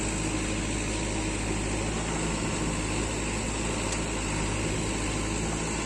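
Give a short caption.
JCB 3DX backhoe loader's diesel engine running steadily, close by, while its backhoe digs.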